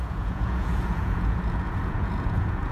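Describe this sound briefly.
Fire engine on an emergency run.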